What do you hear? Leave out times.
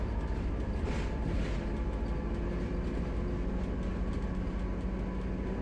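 Volvo B7TL double-decker bus's diesel engine, heard from inside the bus while it is under way: a steady low drone carrying a high, steady whine, the bus's loud 'hoover' sound.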